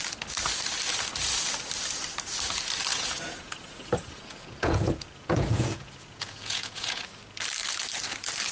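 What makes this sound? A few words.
paper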